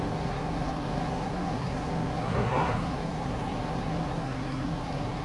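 Steady mechanical hum of a running motor or machine, holding several fixed pitches without change, with a brief faint sound about two and a half seconds in.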